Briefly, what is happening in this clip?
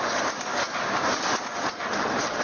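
Crimped wire mesh weaving machine running, a loud, continuous, rapid mechanical clatter as its loom beats steel wire into mesh.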